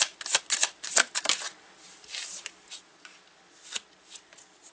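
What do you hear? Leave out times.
Tarot cards shuffled by hand.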